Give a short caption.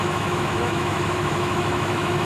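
Steady machine hum with a few constant tones running over an even background noise.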